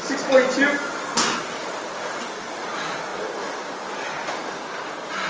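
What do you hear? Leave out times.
Indistinct overlapping voices over a steady whirring hiss from air-resistance rowing machine flywheels.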